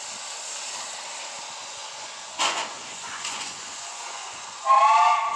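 Steam locomotive hissing steadily off-screen, with a short burst of steam a little under two and a half seconds in. About four and a half seconds in, its steam whistle sounds, a loud chord of several steady tones.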